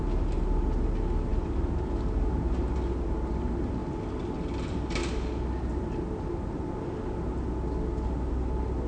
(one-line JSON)
{"title": "berlin, friedelstraße: stromkasten - the city, the country & me: electrical pillar box", "date": "2010-08-12 03:11:00", "description": "the city, the country & me: august 12, 2010", "latitude": "52.49", "longitude": "13.43", "altitude": "45", "timezone": "Europe/Berlin"}